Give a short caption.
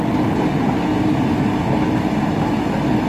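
JCB 3DX backhoe loader's diesel engine running steadily under hydraulic load as the backhoe works a pile of large stones.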